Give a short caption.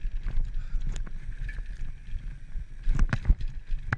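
Mountain bike riding fast down a rough dirt singletrack: tyres running over dirt and rocks, with frequent knocks and rattles from the bike and a steady low rumble.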